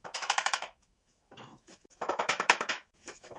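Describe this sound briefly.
Wooden table frame and drawer parts knocked, tapped and set down on a wooden workbench.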